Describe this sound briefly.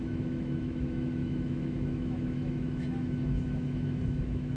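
Cabin noise inside a taxiing Boeing 737-600: its CFM56-7B engines at taxi idle, a steady hum with several steady tones.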